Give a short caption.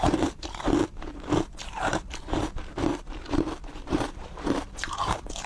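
Hard ice being bitten and chewed close to the microphone.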